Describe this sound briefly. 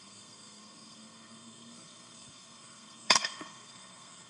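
A baseball bat hitting a tennis ball.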